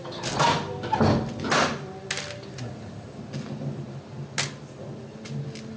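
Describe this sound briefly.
A few sharp clicks and knocks of small hard parts being handled and set down.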